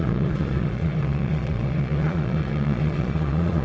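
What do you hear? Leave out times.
Motorcycle engine running at a steady speed, a constant low hum with no change in pitch.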